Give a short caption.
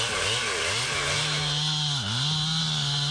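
Echo CS-7310 two-stroke chainsaw with a 24-inch bar cutting through a thick red oak log.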